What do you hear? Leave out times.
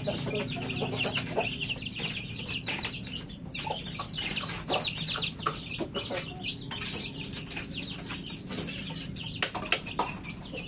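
Chickens clucking and chicks peeping continuously in a flock, with many short sharp taps scattered throughout.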